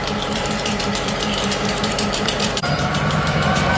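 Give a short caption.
EMD SW1001 switcher locomotive's diesel engine running with a rapid, even beat as it moves slowly with a cut of gondolas.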